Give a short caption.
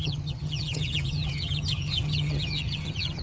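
Young chicks and Call ducklings peeping constantly, many short high peeps overlapping, over a steady low rumble.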